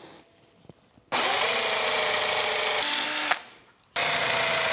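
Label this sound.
cordless drill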